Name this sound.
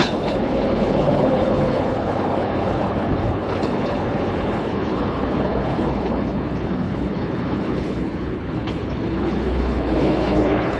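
heavy vehicle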